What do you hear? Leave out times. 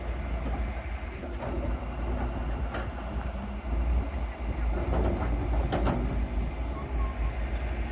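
Diesel engines of working excavators running steadily, with a strong low rumble.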